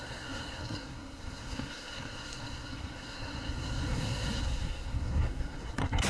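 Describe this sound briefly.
Small surf breaking and washing up on a sand beach, with a few sharp knocks over it.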